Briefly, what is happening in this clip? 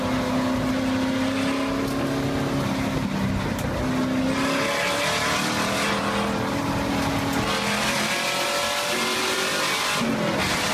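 Onboard sound of a V8 race car on track, its engine loud over wind and road noise.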